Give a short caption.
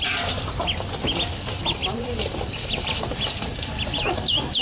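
Baby ducklings peeping.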